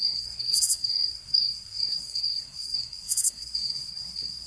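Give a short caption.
Crickets chirping: a steady, high, pulsing trill.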